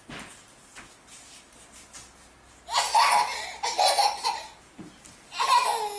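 Toddler laughing in two loud, high-pitched bursts, the first about two and a half seconds in and the second near the end, falling in pitch as it fades. A couple of soft thumps come before them.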